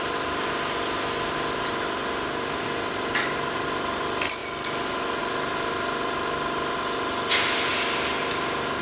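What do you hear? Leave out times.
Steady industrial machinery noise from a factory: a continuous hum made of several steady tones.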